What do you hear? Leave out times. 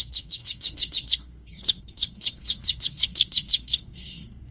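Bar-winged prinia (ciblek) singing vigorously: fast series of short, high, dry chirps run together into trills.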